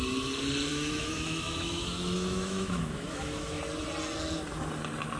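A motor vehicle's engine accelerating: its pitch rises steadily, drops about two and a half seconds in as it shifts gear, then rises again, over a low rumble of road noise.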